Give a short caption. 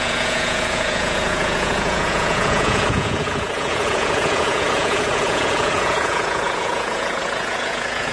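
Hyundai Grand Starex van's engine idling steadily, heard loud close to the open engine bay.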